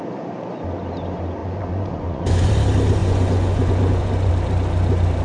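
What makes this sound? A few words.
car engine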